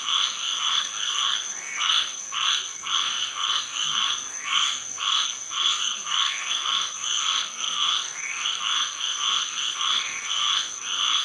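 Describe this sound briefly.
A chorus of many frogs calling at once at night, a dense, unbroken run of rapid repeated calls, with a steady high-pitched tone above it.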